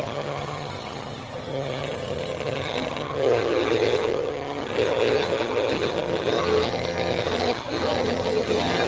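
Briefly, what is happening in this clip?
Gas backpack leaf blower engine running, its pitch rising and falling as the throttle is worked.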